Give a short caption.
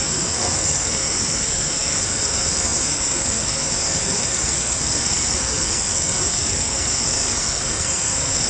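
A chorus of night-singing insects trilling steadily and unbroken, high-pitched.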